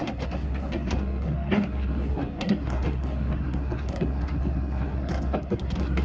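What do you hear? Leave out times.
Doosan DH55 mini excavator's diesel engine running steadily, with hydraulics working as the boom, arm and bucket move, and scattered clanks and knocks from the bucket and tracks on rubble.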